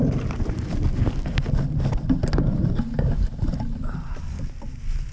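Rustling grass and hands handling a crashed FPV quadcopter's onboard camera, close against its microphone, with wind noise underneath: a loud, uneven scraping and knocking full of short clicks.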